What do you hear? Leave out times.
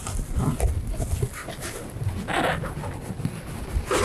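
Sheet-metal roofing flashing being worked with round-nose pliers at its folded corner: irregular creaks, scrapes and clicks of the metal as it is twisted and pulled into line.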